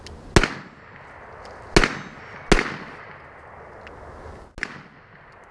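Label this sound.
handgun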